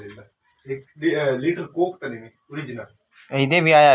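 A cricket chirping in a steady, high, evenly pulsing trill, under men's voices talking in bouts that get loudest near the end.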